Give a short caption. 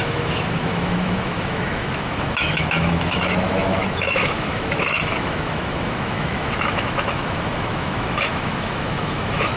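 A metal kettle and a wooden pot-hanger pole being handled over a campfire, giving a few light clicks and knocks.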